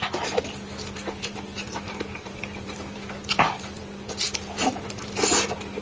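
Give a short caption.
Close-miked eating sounds of a person chewing whole spicy octopus: irregular mouth clicks and smacks, a few louder than the rest, over a faint steady low hum.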